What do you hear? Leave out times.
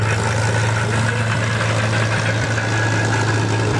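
Farm tractor engines running at idle, with a tractor driving close past and away down the track.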